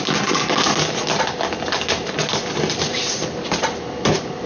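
Clear plastic comic bag crinkling and crackling as a comic book is slid out of it: a quick run of sharp rustles and clicks that thins out toward the end.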